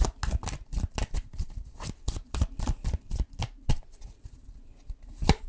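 A tarot deck shuffled by hand, its cards slapping and clicking together in quick repeated patters, several a second. A couple of sharper knocks come near the end, the loudest about three and a half seconds in.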